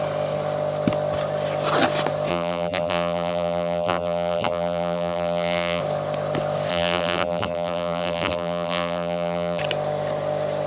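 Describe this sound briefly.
Steady drone of a vehicle engine heard from inside, with scattered sharp clicks and taps over it.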